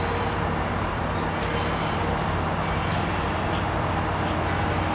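Steady low rumble of a distant diesel locomotive, with a few short bird chirps about two and three seconds in.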